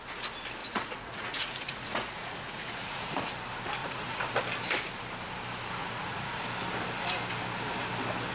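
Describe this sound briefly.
Steady engine hum, typical of fire apparatus running at a fire scene, with repeated sharp knocks and cracks of firefighters' tools and debris on the roof.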